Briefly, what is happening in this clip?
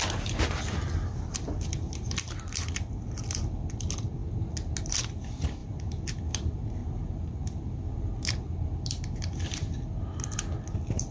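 Hard plastic toy packaging being handled by small hands: scattered light clicks and crinkles as the capsule is fiddled with and tried for an opening.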